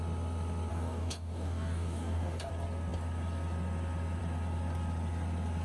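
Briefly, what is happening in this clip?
Skid loader engine running steadily under load, driving a hydraulic auger boring a pier hole in dry soil, with a steady hum and a higher hydraulic whine.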